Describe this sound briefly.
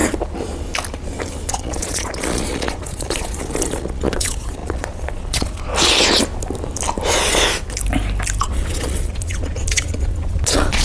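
Close-miked eating: a person chewing and biting into chicken curry with fried rice and a chicken lollipop, wet mouth sounds and irregular bites with a few louder ones along the way.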